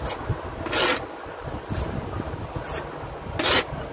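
A steel trowel scraping wet lime mortar against brick in about five short, rasping strokes roughly a second apart; the strokes about a second in and near the end are the loudest.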